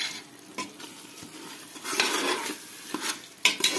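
Perforated steel ladle scraping and knocking against a metal cooking pot as yogurt is stirred into the fried onion-tomato masala, with the masala sizzling between strokes. The strokes are irregular: a longer scrape about two seconds in and a quick run of knocks near the end.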